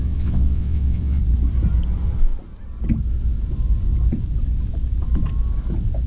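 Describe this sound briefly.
Small waves lapping against a small fishing boat's hull over a steady low rumble of wind on the microphone, with scattered light knocks.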